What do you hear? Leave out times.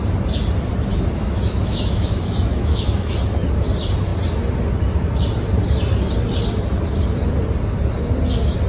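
Small birds chirping in quick, short notes over a steady low outdoor rumble.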